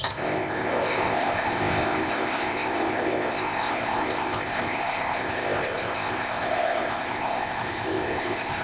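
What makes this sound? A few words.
lathe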